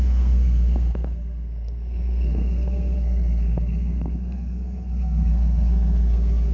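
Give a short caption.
Newly installed engine in a lifted 4x4 trail rig, running steadily at its first start.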